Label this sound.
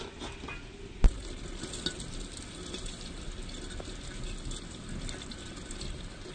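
pouring dried peas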